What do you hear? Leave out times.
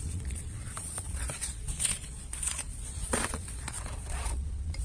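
Cardboard chocolate box being handled and laid down: a string of short rustling and scraping strokes, over a low rumble.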